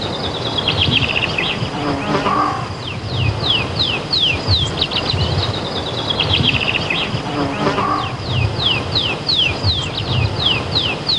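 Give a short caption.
Insects chirring.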